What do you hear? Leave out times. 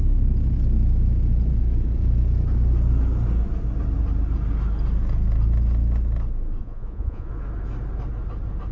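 A dog panting in a quick, even rhythm inside a car, over the low rumble of the car on the road.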